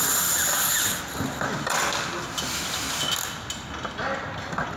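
Cordless drill-driver running steadily, driving a screw into an office chair's seat mechanism, stopping about a second in. Then a few sharp clicks and knocks, the loudest about two seconds in.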